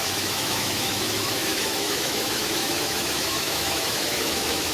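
Steady rush of a waterfall pouring down a broad rock face in many streams, an even hiss-like noise that does not change.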